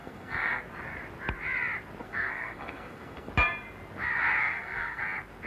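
Harsh bird calls repeated about eight times, some in pairs, with two sharp clicks, one about one and a half seconds in and one past the middle.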